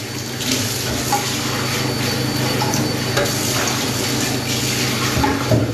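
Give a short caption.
Kitchen tap running into a sink while dishes and glasses are washed, with clinks of crockery and glass and a few sharper knocks.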